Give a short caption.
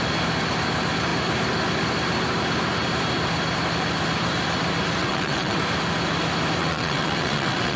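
Metal lathe running steadily while turning a metal shaft: a loud, even machine noise with a low hum and no breaks.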